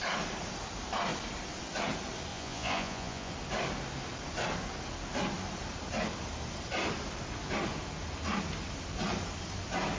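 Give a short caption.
Steam locomotive, a BR 'Britannia' class Pacific, pulling away slowly.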